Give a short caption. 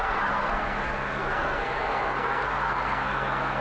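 Lockheed C-130J Hercules turboprops running on the ground, heard from a distance.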